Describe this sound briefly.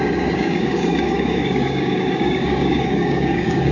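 Radio-controlled hydraulic excavator's pump and motor running steadily as the model digs, swings and dumps dirt.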